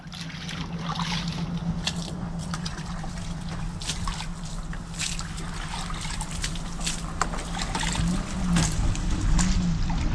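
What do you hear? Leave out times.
Water sloshing and splashing in a plastic bucket as hands scoop and work in it, with many short splashy clicks. A steady low hum runs underneath.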